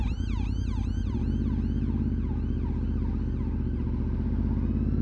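Ambulance siren yelping in rapid falling sweeps, about three or four a second, fading away over the last seconds, over the steady running of the rider's motorcycle engine, whose note climbs slowly.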